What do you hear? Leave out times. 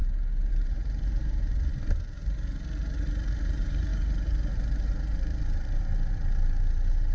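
80cc go-kart engine running during a race, its pitch rising and falling with the throttle over a deep, steady rumble, with brief dips in loudness.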